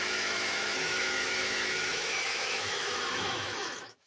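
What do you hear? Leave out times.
Small homemade scroll saw running, its blade moving up and down to cut a small piece of wood, with a steady motor hum and noise.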